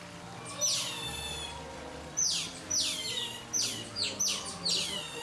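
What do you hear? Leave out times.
Asian small-clawed otters chirping.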